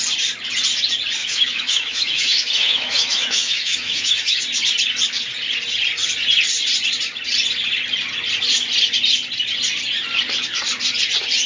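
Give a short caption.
Several budgerigars chattering without a break: a dense, overlapping mix of quick chirps, warbles and squawks.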